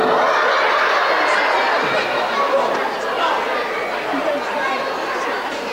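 Theatre audience laughing and chattering together, loudest at first and slowly dying down.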